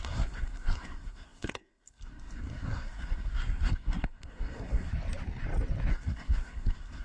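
Camera strapped to a dog's back, jolted by its running and playing: a quick, uneven run of low thumps and knocks, with a sharp knock and a brief drop-out about two seconds in.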